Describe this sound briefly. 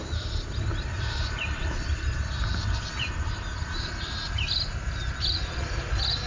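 Insects chirping in short, regularly repeating pulses over rice paddies.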